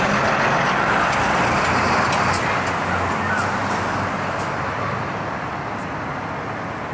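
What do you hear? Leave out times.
Busy city street traffic: a steady hum with cars passing one after another.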